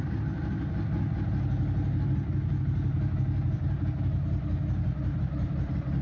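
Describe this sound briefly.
Ducati SuperSport motorcycle engine idling steadily.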